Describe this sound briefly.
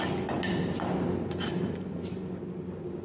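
Perforated steel ladle stirring cashews frying in ghee in a steel kadhai, clinking against the pan a handful of times over a low steady hum.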